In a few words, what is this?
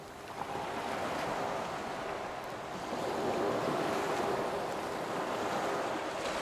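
wind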